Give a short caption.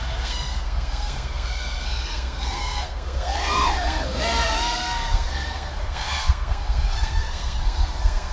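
Mini FPV quadcopter on an RX-130 frame, with 1306 brushless motors and 3-inch three-blade props, flying.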